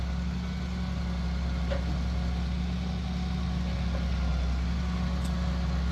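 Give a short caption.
A truck's diesel engine running steadily to power its hydraulic log-loading crane, with fainter whining tones that drift up and down in pitch and a few light knocks.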